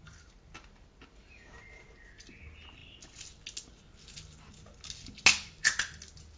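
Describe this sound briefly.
Roasted in-shell sunflower seeds being cracked open between the teeth.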